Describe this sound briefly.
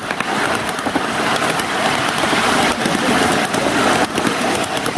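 Cars of a ride-on miniature railway rolling along the track, heard from aboard: a steady clattering rattle of wheels on rail, with many quick clicks.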